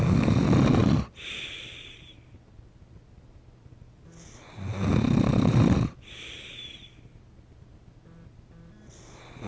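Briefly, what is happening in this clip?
A man snoring in his sleep with his mouth open.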